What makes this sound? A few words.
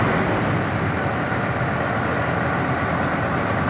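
truck engine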